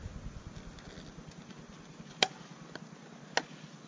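Two sharp clicks about a second apart, with a fainter one between, as the side trim panel of a Suzuki GSX-R750 is worked loose by hand.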